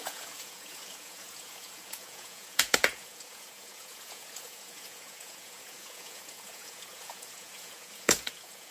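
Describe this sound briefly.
Steady rushing background noise with about six sharp knocks spread unevenly through it.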